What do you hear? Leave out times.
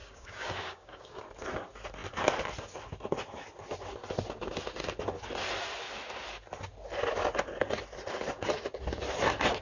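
Stiff leather bag panel rustling and crinkling as it is handled and gathered, with a leather drawstring being pulled through its punched holes; irregular, with louder crackles now and then.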